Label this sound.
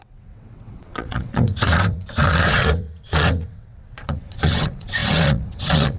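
power drill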